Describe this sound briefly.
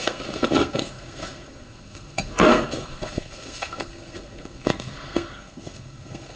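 Knife slitting the seal of a cardboard phone box, with small scrapes and rustles of the cardboard.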